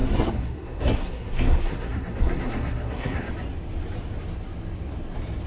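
Interior of a MAN Lion's City articulated bus under way on its biogas engine: a steady low rumble of engine and road, with several brief rattles and clunks from the bus body and fittings.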